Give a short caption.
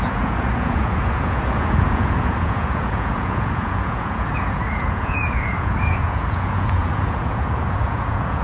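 Savannah cat giving short, high, chirping meows.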